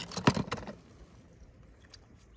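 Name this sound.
clatter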